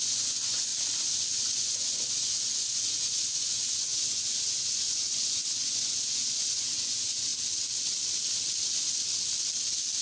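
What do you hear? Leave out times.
Strips of marinated chicken sizzling steadily in oil in a non-stick frying pan.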